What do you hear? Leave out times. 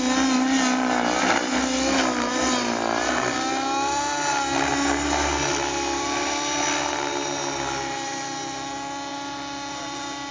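Align T-Rex 700 nitro RC helicopter flying aerobatics: its glow engine and rotor whine.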